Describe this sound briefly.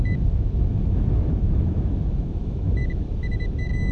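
A handheld pinpointer beeping as it is probed through freshly dug beach sand.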